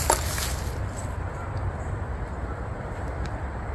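Outdoor ambience: a low, steady rumble with a few faint ticks.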